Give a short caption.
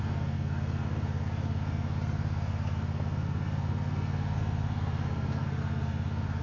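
Riding lawn mower's small engine running steadily and loudly at a constant speed.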